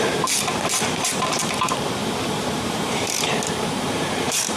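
Metal tool-and-hardware clicks and short scrapes of a bolt and wrench being handled against a cast-iron Model T engine block while the camshaft bearing bolts go in: a quick run of clicks in the first two seconds, then a few more further on.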